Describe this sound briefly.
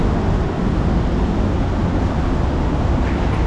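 Steady road traffic noise from a busy multi-lane city road, an even hum with most of the sound low down.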